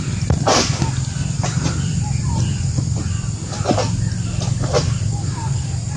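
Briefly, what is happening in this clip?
Oil palm harvesting pole's sickle working in the palm crown.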